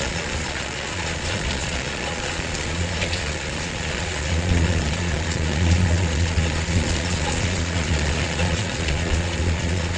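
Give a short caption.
Steady rain falling, with rolling thunder underneath.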